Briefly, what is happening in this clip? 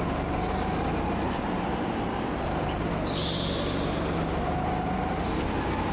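On-board sound of a go-kart running at speed, its motor note wavering up and down with speed.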